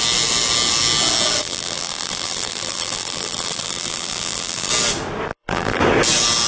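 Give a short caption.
Coil tattoo machine buzzing steadily as its needle lines skin.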